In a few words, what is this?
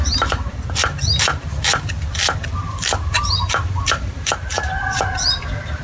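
knife chopping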